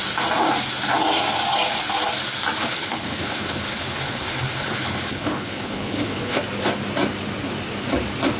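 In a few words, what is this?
frying food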